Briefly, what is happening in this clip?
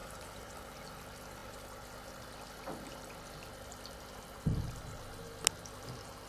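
Scattered sharp drips and small splashes of water in a shallow white tub holding a live fish, over a faint steady hum.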